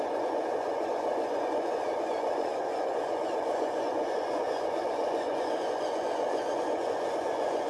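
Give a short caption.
Steady engine-like drone of radio-controlled dump trucks driving.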